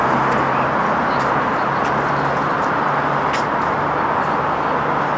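Steady outdoor city ambience: a continuous hum of road traffic, with faint low engine tones and light scattered ticks of footsteps on paving stones.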